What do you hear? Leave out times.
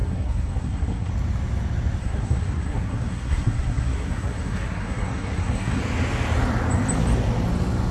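Cadillac Northstar 32-valve DOHC V8 idling, a steady low hum.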